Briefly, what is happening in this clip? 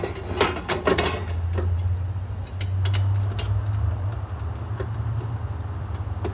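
Sheet-metal cover of a breaker panel being fitted back onto the box: scattered light metallic clicks, scrapes and knocks, over a steady low hum.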